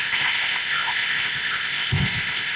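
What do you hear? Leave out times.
Flour-dredged cube steaks sizzling in hot oil in a cast-iron skillet: a steady, crackling hiss.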